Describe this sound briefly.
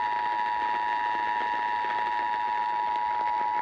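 Emergency Alert System two-tone attention signal (853 and 960 Hz) heard through an AM radio over static hiss and a faint steady whistle.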